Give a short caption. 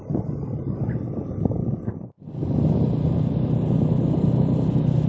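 Steady engine and road rumble of a moving road vehicle.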